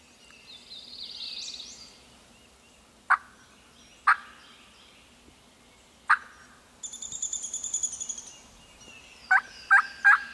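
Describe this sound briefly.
Turkey call worked by a hunter, imitating hen turkey yelps to draw in a gobbler. There are a few single sharp notes.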